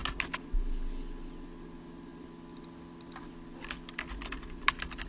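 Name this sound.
keyboard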